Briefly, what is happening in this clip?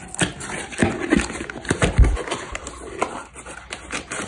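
Cardboard box and paper packaging handled and opened by hand: scattered rustling, scraping and light knocks.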